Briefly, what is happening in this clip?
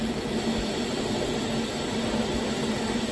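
Argon-shielded electric welding arc buzzing steadily, with a hiss over it.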